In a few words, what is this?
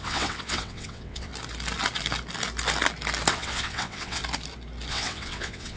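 plastic packaging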